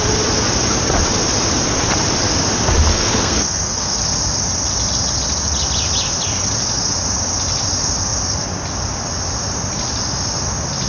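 Steady high-pitched chorus of insects in the bush.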